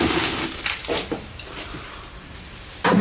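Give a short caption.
A long-handled shovel scraping and scooping dry mortar ingredients and tipping them into a plastic bucket.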